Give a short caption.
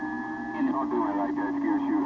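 Yaesu transceiver's speaker receiving strong skip signals on CB channel 6 (27.025 MHz): garbled, warbling voices overlap beneath steady whistle tones, one of which slides slowly down in pitch.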